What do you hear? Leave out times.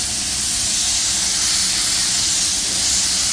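Air spray gun hissing continuously as it sprays chrome paint.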